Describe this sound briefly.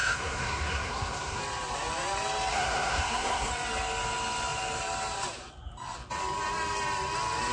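Small electric motor and gearbox of a homemade RC truck whining, its pitch rising and falling as it is driven.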